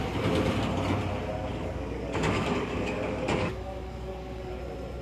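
Electric commuter train coming into the platform, with mechanical rattling and clanking from the wheels and rails in two louder bursts, the second about two and a half seconds in, over a steady hum.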